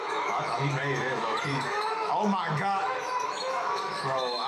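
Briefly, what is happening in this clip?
Basketball bouncing on a hardwood gym floor during a game, over the talk and shouting of a crowd packed along the court.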